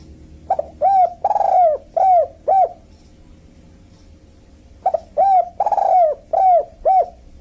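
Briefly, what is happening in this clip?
Spotted dove cooing.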